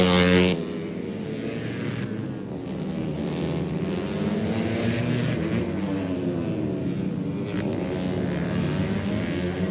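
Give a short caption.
Small racing motorcycles' engines revving up and falling back over and over as they brake and accelerate around tight corners.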